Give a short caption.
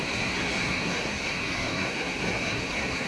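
Steady rush of turbulent whitewater spilling below a river lock and dam.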